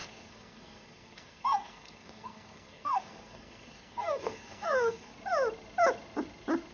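Young Irish setter puppies whimpering in short, high squeaks that fall in pitch. Two come singly, then a quick run of about ten follows.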